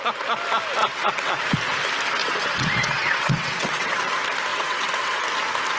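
A large audience applauding and cheering, with quick rhythmic pulses for the first second or so that settle into steady applause.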